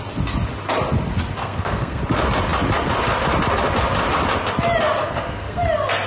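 Hot oil crackling and spitting in a wok as potato strips fry, a dense run of small pops and clicks over a light sizzle, with metal tongs lifting the strips out.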